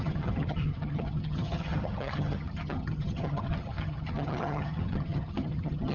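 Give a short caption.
Wind buffeting the microphone and sea water moving against the hull of an outrigger boat, a steady low rumble, with scattered light clicks and knocks.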